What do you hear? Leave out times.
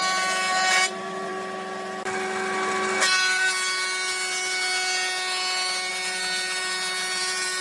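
Electric combination woodworking machine (thickness planer with table saw) running, with boards being fed through it.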